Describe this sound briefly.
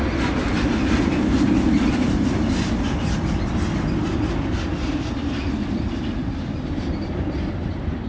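The Boeing 737-700's CFM56-7B turbofans at climb power as the jet climbs away.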